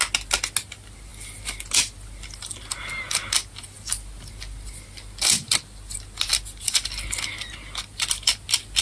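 3D-printed plastic puzzle pieces clicking and knocking against each other as they are handled and fitted together: scattered light clicks, with two sharper knocks about one and a half seconds in and again a little past halfway.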